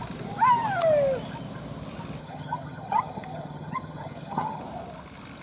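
A dog's single drawn-out whine, falling in pitch, about a second in, followed by a few short faint chirps.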